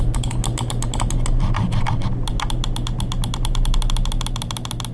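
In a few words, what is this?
mouse click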